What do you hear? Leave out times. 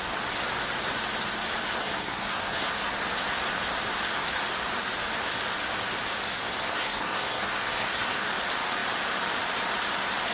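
Heavy thunderstorm rain pouring down onto a flooded street and yard, a loud, steady hiss of rain with no let-up.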